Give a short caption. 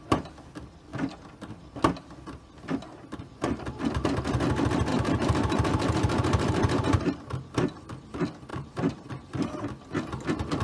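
Home embroidery machine stitching out a design. A few separate clicks come first.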